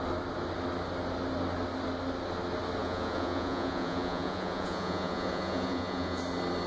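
Steady hum of a Frota J metro train standing at an underground platform with its doors open, its onboard equipment and the station ventilation running. A faint high whine joins about four and a half seconds in.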